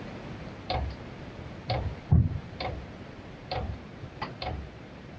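Chinese diesel heater's fuel dosing pump ticking about once a second during the startup sequence, metering diesel to the burner before it lights. One tick about two seconds in is louder and deeper than the rest.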